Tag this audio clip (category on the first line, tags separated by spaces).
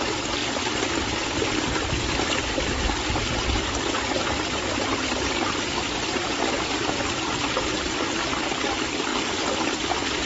Sound effects > Natural elements and explosions
loop Phone-recording rapid rapids rushing water